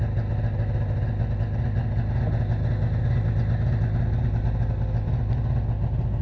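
Snowmobile engine idling steadily, a constant low rumble.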